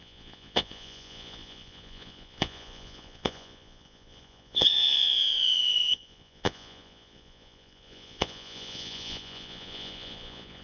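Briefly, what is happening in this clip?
Weco Pyrosinfonie firework battery firing.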